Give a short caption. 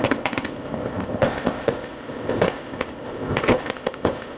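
Firestar Palm Project 60-shot fireworks cake firing shot after shot straight up.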